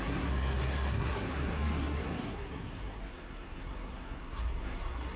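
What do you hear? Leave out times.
Street traffic.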